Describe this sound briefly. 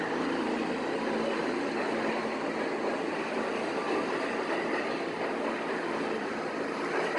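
New York City subway trains running through an underground station: a steady loud rumble of wheels on rail and motor hum.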